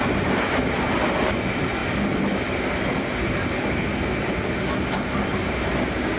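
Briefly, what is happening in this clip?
A passenger train running along the line.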